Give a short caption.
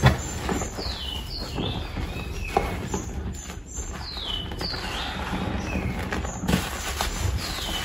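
Soap-soaked yellow sponges squelching as hands squeeze them in a basin of thick foam, with foamy water streaming and dripping back into the basin. Clusters of short, high, falling chirps come and go several times.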